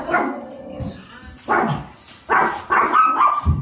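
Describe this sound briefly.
Dog barking over and over in short, quick barks.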